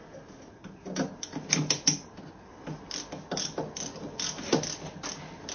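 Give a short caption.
Irregular small metallic clicks and scrapes of a screwdriver and fingers working on the brass case and pointer mechanism of a pressure gauge being taken apart.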